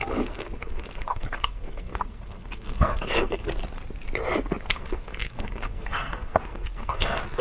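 Close-miked biting and chewing of crispy fried food: irregular crunches and crackles, busiest near the end.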